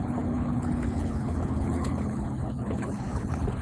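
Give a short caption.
A boat motor runs steadily at idle, a low even rumble, over wind and water noise. A few faint knocks sound as hands work inside the bass boat's livewell.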